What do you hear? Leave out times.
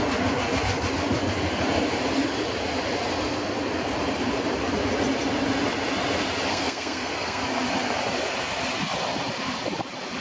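Container freight train hauled by an EU07 electric locomotive passing close by.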